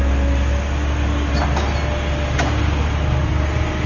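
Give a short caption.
A vehicle engine running steadily nearby, a low hum with a slightly wavering drone, with a few faint clicks.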